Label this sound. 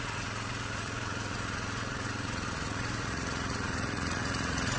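tiller engine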